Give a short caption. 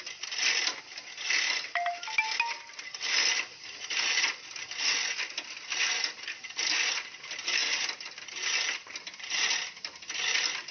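Hand-pulled chain hoist lifting a car engine.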